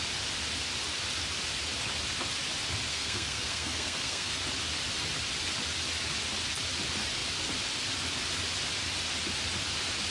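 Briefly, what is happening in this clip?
Steady rain falling, an even hiss that holds the same level throughout, with a few faint drop ticks.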